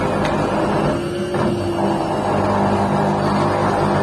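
LG Intellowasher 5 kg front-loading washing machine running its wash cycle, the drum motor humming as it tumbles sudsy laundry in water. About a second in, the drum sound drops away briefly with a short whine, then picks up again as the drum turns once more.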